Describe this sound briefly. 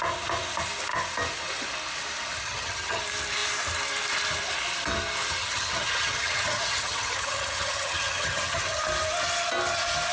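Minced meat and chopped onions sizzling in oil in a stainless steel pot, being stirred with a wooden spoon that knocks against the pot now and then.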